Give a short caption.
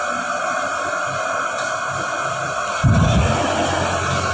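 A steady hiss as a paratha cooks dry on a hot iron tawa over a stove burner, with three short low thumps.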